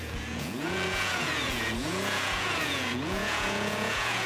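Nissan GT-R R35's 3.8-litre twin-turbo V6 revved at a standstill through its quad exhaust. It blips about three times, each rise in pitch falling back toward idle.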